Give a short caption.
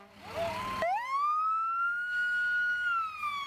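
Fire truck siren.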